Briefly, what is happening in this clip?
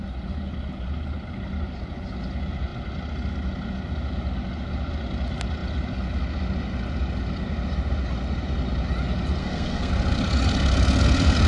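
A group of GrainCorp 48 class diesel locomotives, each with a six-cylinder Alco engine, hauling a grain train.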